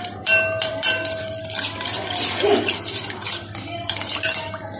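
A metal spoon stirring a thin, wet sauce in a glass bowl, clinking and scraping against the glass. The sharpest strikes, about half a second and a second in, leave a short ringing tone, and a few lighter clinks come near the end.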